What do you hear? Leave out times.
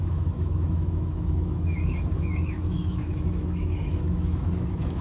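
Steady low rumble and hum inside a ropeway gondola cabin as it runs downhill.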